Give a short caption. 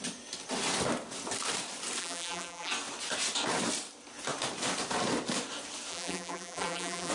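Cardboard box being cut and torn open with a utility knife: blade slicing through packing tape and plastic stretch wrap, with cardboard flaps ripping and plastic crinkling in short irregular rips.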